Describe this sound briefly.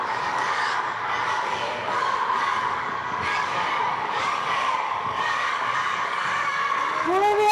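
A group of children shouting their team cheer together, mixed with crowd cheering.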